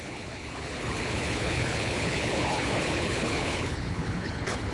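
Steady rushing noise of floodwater running through a flooded street, with a faint low steady hum under it and two sharp clicks near the end.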